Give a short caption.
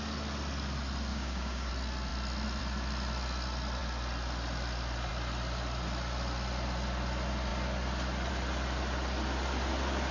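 Bombardier Muskeg MCD2 tracked carrier's Perkins turbo diesel engine running steadily.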